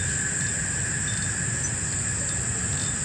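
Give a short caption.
Night-time insect chorus trilling continuously in two steady high bands, over a low steady rumble.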